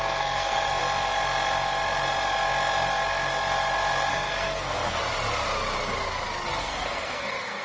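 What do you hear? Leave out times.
Electric motor and drivetrain of a radio-controlled monster truck running with its wheels off the ground.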